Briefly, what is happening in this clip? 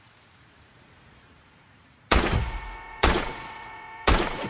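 A knock.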